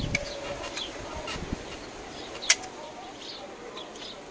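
Small birds chirping, short falling calls repeated through the whole stretch, over hands working dough in a metal bowl. A soft low thump comes just after the start, and a single sharp click about two and a half seconds in is the loudest sound.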